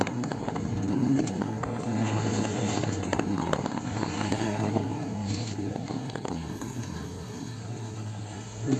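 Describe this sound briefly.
Car in motion.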